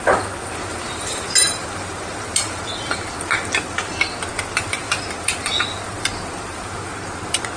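A steel spoon clinking and tapping against a bowl and a pot. There are a few single knocks at first, then quicker runs of clicks, over a faint steady sizzle of onion masala frying in oil.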